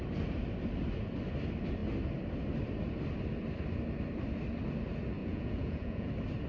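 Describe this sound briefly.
Ride inside an R160 subway car on an elevated line: a steady low rumble of wheels on rail and running gear.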